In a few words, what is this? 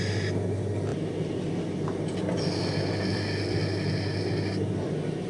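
potter's wheel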